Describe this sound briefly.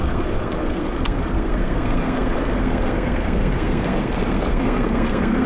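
Wind blowing across the microphone of a rider on an electric bike, with tyre noise on paving stones underneath.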